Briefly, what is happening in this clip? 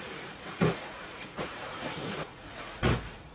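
Bedding rustling as a quilted mattress pad and cover are spread and smoothed over a bed.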